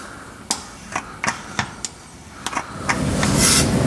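A few scattered sharp clicks and light knocks from the gear-oil pump's clear fill hose being handled at the differential's fill hole, followed by a short hiss near the end.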